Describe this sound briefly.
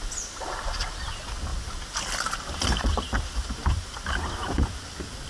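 Sharp knocks and low thumps on a fishing boat's deck.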